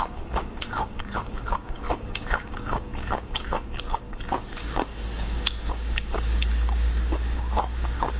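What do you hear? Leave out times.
Close-miked chewing and biting of slippery, chili-dressed slices: a rapid, unbroken run of sharp wet clicks and smacks from the mouth.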